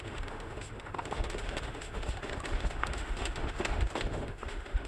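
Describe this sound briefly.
Mountain bike riding down a dirt and stony singletrack: tyres crunching over the trail, and the bike rattling with frequent small clicks and knocks. Under it runs a steady rumble of wind buffeting on the camera microphone.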